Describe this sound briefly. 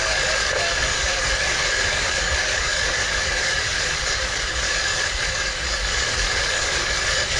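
Riding noise of a motorcycle picked up by a camera mounted on the bike.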